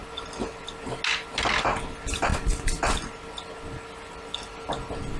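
A person chewing an Oreo cookie: a handful of short crunches between about one and three seconds in, then faint mouth sounds.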